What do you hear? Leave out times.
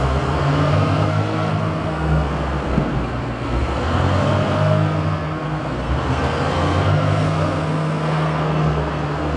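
Wheel loader engine running under load while it works a cotton bale clamp, its note rising and falling several times.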